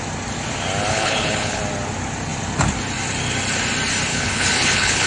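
Suzuki DA62T mini truck's K6A three-cylinder engine running steadily, with a single click about three seconds in and the engine note stepping up near the end.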